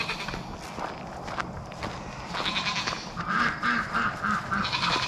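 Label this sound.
goat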